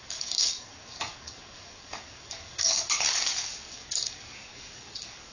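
Light clicks and clatter of dry treats and hard plastic as cats paw at a plastic treat-puzzle tower, busiest about three seconds in, over a low steady hum.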